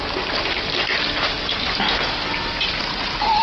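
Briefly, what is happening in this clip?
Cairn terrier whimpering softly.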